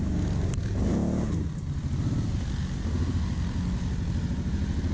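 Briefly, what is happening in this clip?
ATV engines running on a dirt offroad trail: a steady low engine drone.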